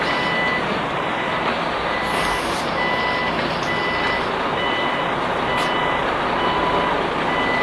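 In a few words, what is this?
truck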